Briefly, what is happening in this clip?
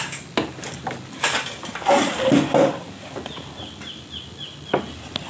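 Scattered light clicks and knocks of hands handling parts and tools on a workbench.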